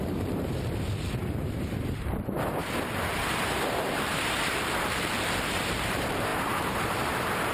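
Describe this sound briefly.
Loud, steady wind noise buffeting the camera's microphone in skydiving freefall.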